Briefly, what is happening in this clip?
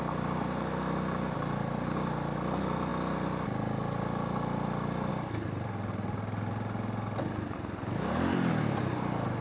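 Motorcycle engine running steadily under way on a rough gravel road.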